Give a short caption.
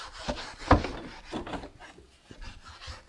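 Stiff-bristled detailing brush scrubbing the foamed underside of a car hood: a run of rough scraping strokes.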